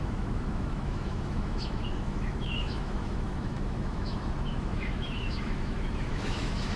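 Small birds chirping now and then, short separate calls, over a steady low background hum.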